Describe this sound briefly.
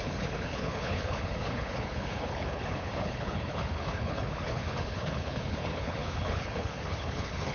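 Freight train cars (tank cars and a gondola) rolling past: the steady rolling noise of steel wheels on the rails.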